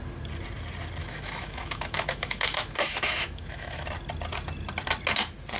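Scissors snipping through a sheet of patterned scrapbook paper: a quick run of snips about one and a half seconds in, then another few near the end.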